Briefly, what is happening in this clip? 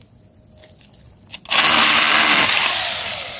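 Saker cordless mini chainsaw cutting through tree branches in six short bursts.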